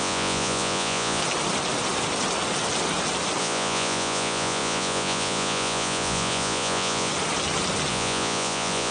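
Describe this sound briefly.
Steady, even hiss of rain with no distinct knocks or other events.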